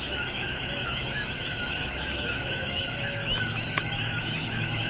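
Night chorus of many coquí frogs calling over one another in a steady dense din, with runs of higher chirping mixed in.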